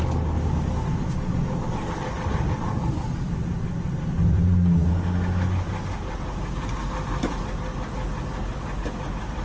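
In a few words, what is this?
truck engine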